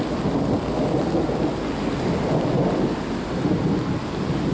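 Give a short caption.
Heavy rain during a thunderstorm, a dense hiss with a low rumble beneath it and no sharp peaks.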